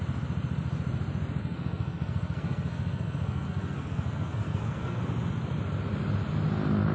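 A small engine running steadily with a low, pulsing rumble, growing louder near the end.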